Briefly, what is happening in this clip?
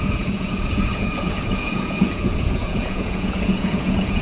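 Narrow-gauge Bernese Oberland Railway rack (cogwheel) train running downhill, with a steady rumble of wheels and running gear on the rack track.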